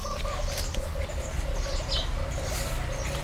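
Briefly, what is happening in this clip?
Birds calling.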